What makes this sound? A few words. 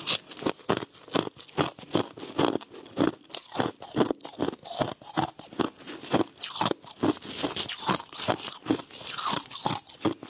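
ice chewing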